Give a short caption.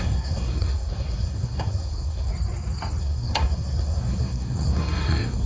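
Crickets chirping steadily in the background over a low steady rumble. A few faint metal clicks come from the socket and extension being fitted to the mower's oil drain plug.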